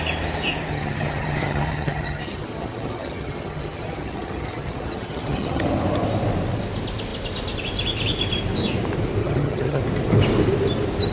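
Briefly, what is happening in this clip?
Small songbirds chirping and twittering over a steady outdoor background with a low hum in places, and a couple of sharp clicks.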